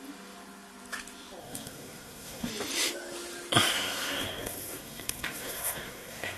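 Handling noise from a smartphone being picked up and moved in the hand close to the microphone: irregular rustling with a few sharp clicks in the second half, over a faint background murmur.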